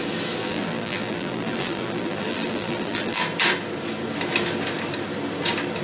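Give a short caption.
Scattered light clicks and knocks of a plastic cheese mould being handled and pushed down on a stainless steel press tray.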